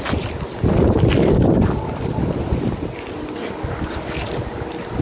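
Wind buffeting the phone's microphone, a low rumbling noise that swells into a stronger gust about a second in.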